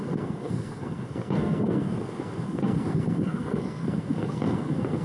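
Fireworks going off in the distance: a string of sharp bangs at irregular intervals, about eight in all, two of them close together right at the start.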